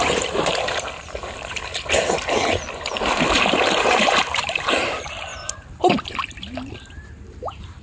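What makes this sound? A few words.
water splash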